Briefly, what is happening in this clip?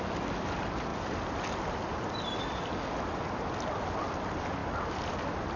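Steady seaside ambience: the wash of water and wind.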